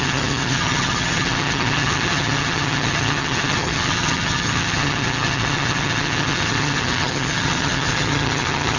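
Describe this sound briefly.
Engine of a REED A30HP concrete line pump running steadily at a constant speed, its pitch unchanging throughout.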